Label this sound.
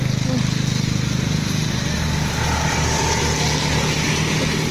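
rain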